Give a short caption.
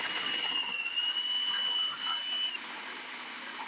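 Electric food processor motor running with its slicing disc, cutting Japanese cucumbers into thin slices.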